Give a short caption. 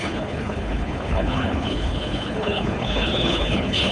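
Busy roadside street noise: a crowd talking over passing traffic, with car horns honking.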